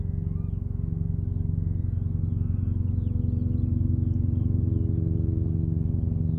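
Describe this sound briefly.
Helicopters hovering and flying overhead.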